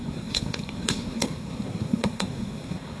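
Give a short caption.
Wood fire in a Dakota fire pit crackling, with a series of sharp, irregular pops.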